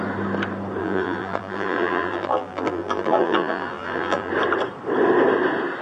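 A man breathing close to the microphone in short, regular breaths about once a second, with scattered light clicks and scrapes of a steel screwdriver working against a rear brake caliper.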